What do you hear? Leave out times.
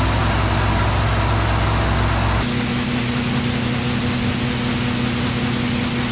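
John Deere combine running steadily as its corn head feeds dry corn stalks into the machine.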